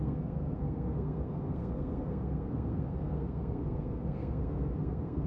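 Steady low rumble inside the cabin of an Airbus A320-232 in descent: airflow and its IAE V2500 turbofan engine, heard from a window seat beside the wing.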